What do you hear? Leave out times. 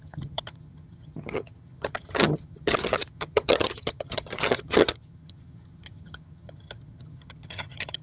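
Plastic Lego pieces clicking and clattering as they are handled and pressed onto a baseplate, in scattered clicks and short bursts of rattling, over a steady low hum.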